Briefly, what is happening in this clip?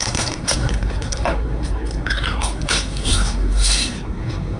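Small plastic baggies of diamond-painting drills crinkled and cut open, and the resin drills tipped into small plastic storage containers: rustling with many short, sharp clicks.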